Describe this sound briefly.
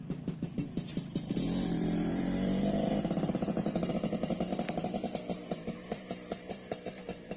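A motor vehicle passing along the road.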